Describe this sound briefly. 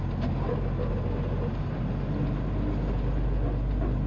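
Peterbilt semi truck's diesel engine running as the truck drives along, heard inside the cab as a steady low drone with road noise.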